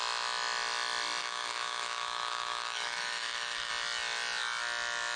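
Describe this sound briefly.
A few scattered knocks and handling sounds.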